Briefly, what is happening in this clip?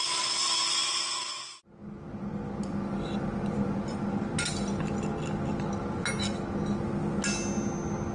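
Angle grinder with a red abrasive disc grinding a leaf-spring steel blade.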